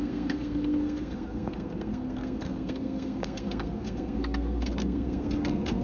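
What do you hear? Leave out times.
Airbus A320neo's Pratt & Whitney PW1127G geared turbofans spooling up to take-off thrust, heard inside the cabin.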